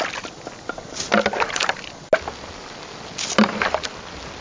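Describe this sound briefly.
A plastic scoop dips into a stainless steel strainer set in the rinse water of soaked rice in a wok, bailing the cloudy water out again and again.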